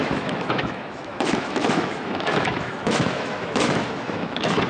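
Fireworks display: aerial shells bursting one after another in loud bangs about a second apart, over a continuous crackle of smaller reports.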